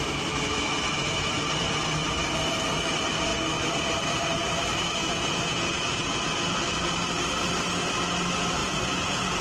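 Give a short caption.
Long Island Rail Road electric multiple-unit train moving with its wheels squealing.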